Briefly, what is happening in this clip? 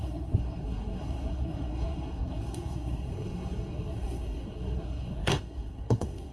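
Handling noise of a pistol being moved about.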